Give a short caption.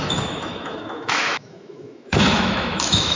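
Table tennis ball clicking off bats and bouncing on the table in rallies, with short high shoe squeaks on the wooden floor, echoing in a sports hall.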